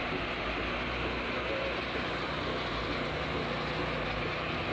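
Portable band sawmill's engine running at a steady, even pitch.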